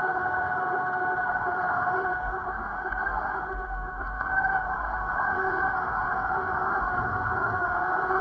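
Yamaha XJ6 Diversion's 600 cc inline-four engine running steadily while riding at low road speed, mixed with rushing road noise. The level dips briefly about three and a half seconds in.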